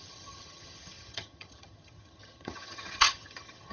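Scattered light knocks and clicks from a wooden Nishijin Model A pachinko machine cabinet being turned around by hand on a table, the loudest knock about three seconds in.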